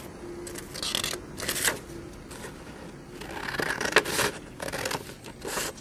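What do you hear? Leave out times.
Scissors cutting through a sheet of paper, with paper sheets rustling and sliding as they are handled. The sound is faint.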